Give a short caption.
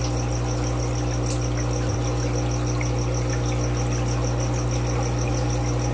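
Steady electrical hum of running aquarium equipment, with a high, fast-pulsing tone over it.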